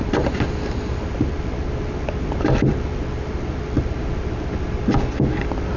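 A small metal tool scraping and picking at the rim of an old radio speaker's steel frame, working loose the remains of the paper cone edge. It comes as a few short, uneven scrapes and clicks, the loudest about three seconds in and again a little after five seconds.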